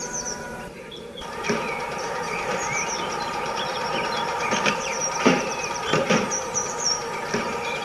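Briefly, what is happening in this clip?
Small birds chirping over a steady background ambience.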